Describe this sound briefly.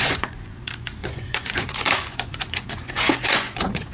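Clear plastic packaging bag crinkling and rustling in the hands, with scattered small clicks and taps, as a vinyl Funko Pop figure is unwrapped.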